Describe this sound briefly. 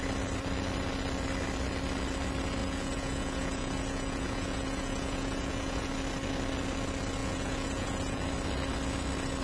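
Steady room tone from the courtroom's microphone system: an even hum with one constant low tone over a hiss, unchanging throughout.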